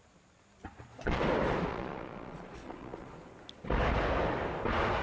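Aerial firework shells bursting: three loud booms, about a second in, near four seconds and again about a second later, each trailing off in a long rolling echo.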